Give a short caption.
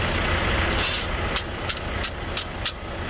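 Hammer striking a metal licence plate on pavement.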